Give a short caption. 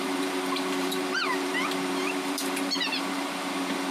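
Short, high animal calls, several sliding down in pitch.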